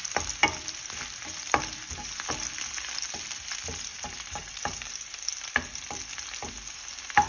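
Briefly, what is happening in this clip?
Chopped garlic sizzling in hot oil in a nonstick pan.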